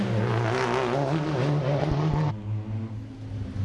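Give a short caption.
Rally cars at race pace passing one after another on a tarmac stage. Each engine revs hard, and its pitch climbs and drops in steps as the driver shifts gears, brakes and accelerates out of the corners.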